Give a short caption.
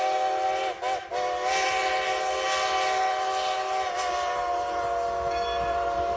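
Strasburg Rail Road No. 90, a 2-10-0 Decapod steam locomotive, approaching with its exhaust chuffing in an even beat that grows steadily louder.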